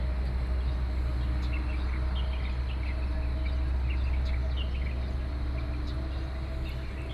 Zhishan Rd., Taimali Township - Beside the road
in the morning, birds sound, traffic sound, Chicken cry